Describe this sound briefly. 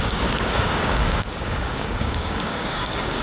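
Split firewood burning in a metal fire pit, crackling with many sharp pops.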